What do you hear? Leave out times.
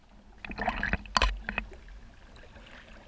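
Solo canoe paddle strokes in river water.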